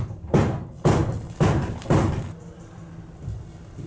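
Five loud bangs, about two a second, that stop about two and a half seconds in.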